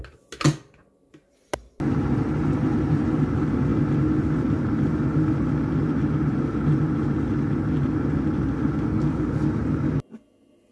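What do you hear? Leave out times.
Light clicks and knocks of handling.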